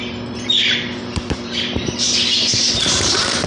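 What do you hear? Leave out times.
Budgerigars chattering with quick squawks and chirps, over a steady low hum.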